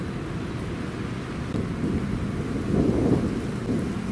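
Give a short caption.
Outdoor ambience with wind buffeting the microphone.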